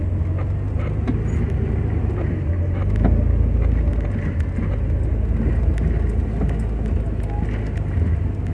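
Off-road vehicle driving slowly over a rough dirt trail, heard from inside: a steady low engine and drivetrain rumble with tire and road noise, and small knocks and rattles as it goes over bumps. The rumble grows louder about three seconds in, then eases again.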